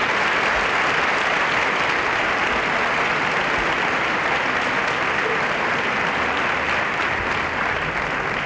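Audience applauding: a large crowd clapping in a long, loud round that eases off toward the end.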